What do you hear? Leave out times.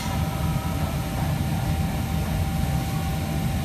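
Commercial kitchen background noise.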